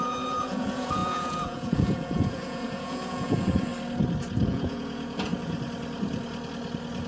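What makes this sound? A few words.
skid steer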